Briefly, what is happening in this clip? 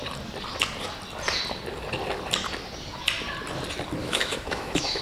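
Close-miked chewing and lip smacking of a man eating biryani rice by hand.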